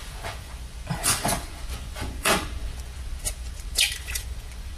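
Eggs being cracked open: three sharp knocks about a second and a quarter apart, the middle one the loudest, with a few fainter clicks between.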